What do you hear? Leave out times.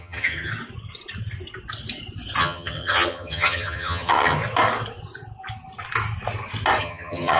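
Bingo ridged tomato-flavoured potato chips being bitten and chewed close to the microphone: irregular sharp crunches, a few very loud.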